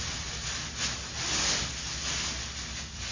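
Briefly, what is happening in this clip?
Soft rustling and handling noise, a hiss that swells and fades several times, as objects are moved about by hand.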